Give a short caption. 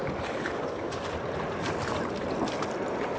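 Rushing shallow river water and wind buffeting the microphone, with scattered knocks and splashes from kayaks moving through the shallows.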